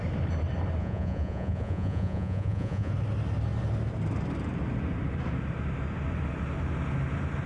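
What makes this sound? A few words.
diesel locomotive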